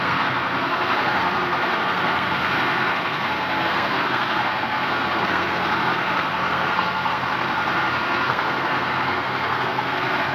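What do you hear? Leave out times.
Fiat 640 tractor's diesel engine running steadily at low revs as the tractor drives slowly, heard from the driver's seat.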